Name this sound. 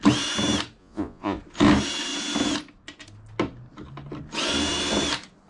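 cordless drill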